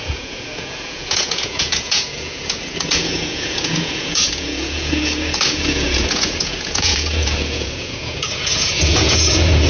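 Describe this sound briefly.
Scattered small clicks and taps of plastic and metal as the keyboard trim of a Dell Latitude E6440 laptop is pried off and a screwdriver is worked at the keyboard screws.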